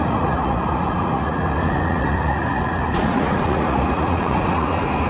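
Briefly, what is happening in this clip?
Loud, steady roar of a low-flying jet airliner's engines and the rumble of its crash into a skyscraper.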